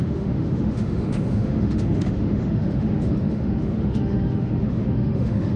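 Steady cabin noise inside an Airbus A330-300 in climb: the low rumble of the engines and airflow over the fuselage, with a few faint ticks.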